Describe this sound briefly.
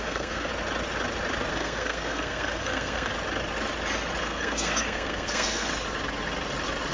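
A steady vehicle engine running.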